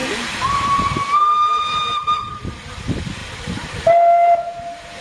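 Steam locomotive whistle blown twice: a long, higher blast of about two seconds that rises slightly as it opens, then a shorter, lower blast about four seconds in. Steam hisses from the small saddle-tank engine before the first blast.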